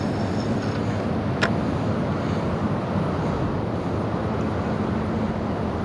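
Steady low outdoor background rumble with a faint hum, and one brief click about one and a half seconds in.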